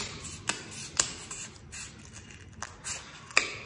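A glued-on wall sticker being picked at and peeled off a wall: a handful of scattered clicks and crackles, the sharpest about three and a half seconds in.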